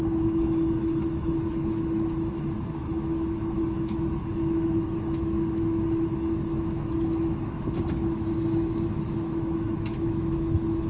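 Jet airliner cabin noise heard from inside the passenger cabin: a steady engine rumble with a constant hum, and a few faint clicks.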